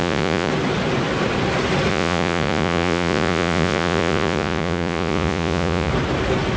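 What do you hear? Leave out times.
Steady rain falling on a window, an even hiss of water with a faint steady hum beneath it.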